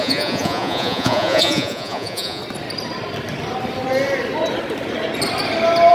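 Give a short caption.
Basketball game play on a hardwood gym court: the ball bouncing, short high squeaks, and players' and spectators' voices echoing through the hall.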